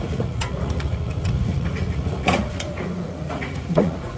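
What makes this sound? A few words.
diesel engine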